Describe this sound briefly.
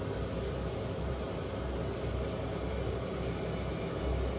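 Steady background hum and hiss of room noise, with a few faint ticks.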